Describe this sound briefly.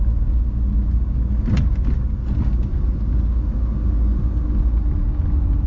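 Car driving along, a steady low rumble of road and engine noise.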